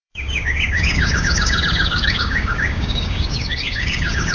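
Songbird singing: repeated phrases of rapid chirps, each phrase lasting about two seconds and recurring, over a steady low rumble. The birdsong starts a moment after a brief silence.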